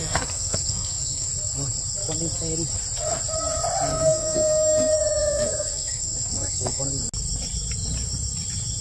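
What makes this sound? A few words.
rooster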